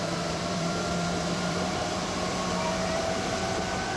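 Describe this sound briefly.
Hamburg U-Bahn DT3-E train under way, heard from the driver's cab: steady running noise with a motor whine.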